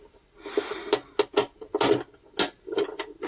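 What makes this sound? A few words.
screwdriver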